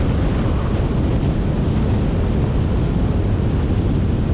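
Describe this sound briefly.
Steady wind rush across the microphone of a camera mounted outside on a moving Honda S2000, with tyre and road noise underneath.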